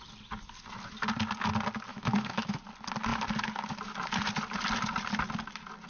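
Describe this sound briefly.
Live crawfish being shaken out of a plastic-mesh crawfish trap into a plastic bucket.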